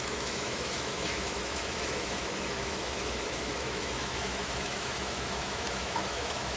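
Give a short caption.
Cabbage, carrot and shimeji mushrooms sizzling steadily in a stainless steel pan, with a few small pops.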